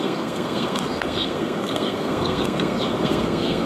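Small birds chirping in short, scattered calls over a steady background hiss, with a single sharp click a little over a second in.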